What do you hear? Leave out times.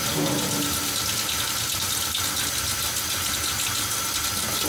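Kitchen tap turned on and running into a steel sink while a metal pot is rinsed under the stream.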